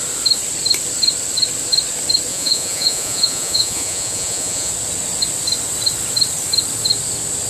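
A cricket chirping, short even chirps about three a second, with a pause of a second or two midway, over a steady high-pitched whine.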